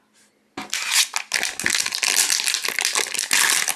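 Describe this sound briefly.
Trading-card pack wrappers, cellophane cello packs, being torn open and crinkled by hand.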